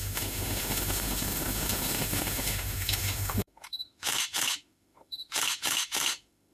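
Steady background noise that cuts off abruptly a little under three and a half seconds in, followed by camera-shutter click sounds in quick clusters of two or three, each cluster preceded by a short high beep, against silence.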